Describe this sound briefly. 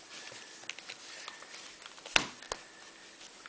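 Close-up handling knocks and rustles.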